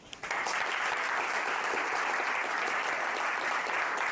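A small audience applauding by hand-clapping, beginning about half a second in.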